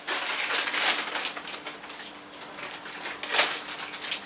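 Plastic carrier bag rustling while small plastic bicycle-lamp parts and brackets are handled and clicked together, with a sharper clack about three and a half seconds in.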